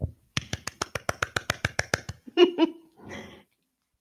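Quick, even hand clapping, about fourteen claps in under two seconds, then a short vocal call and a breathy burst.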